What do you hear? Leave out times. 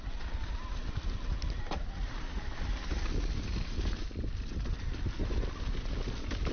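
Electric mountain bike riding over rough, leaf-covered dirt singletrack: steady tyre noise and rattling of the bike over bumps, with wind buffeting the microphone.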